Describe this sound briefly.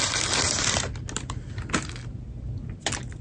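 Close-up chewing and wet mouth clicks.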